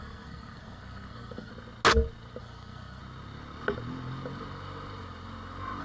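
Motorcycle engine running faintly and steadily on a dirt track, with one loud sharp knock about one and a half seconds in and a smaller click about three and a half seconds in.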